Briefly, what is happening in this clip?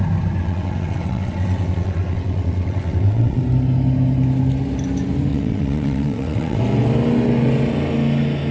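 Speedboat engine running at low speed with a deep, steady note as the boat pulls away.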